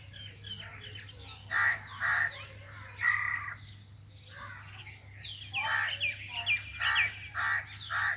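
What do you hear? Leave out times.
Common mynas calling from a tree: bouts of varied chattering, clicks, whistles and harsh notes, separated by quieter gaps.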